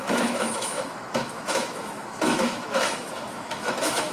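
Plastic pipe feeder knocking and scraping against a rock wall as a giraffe works it with its head and tongue, in irregular clacks about half a second to a second apart.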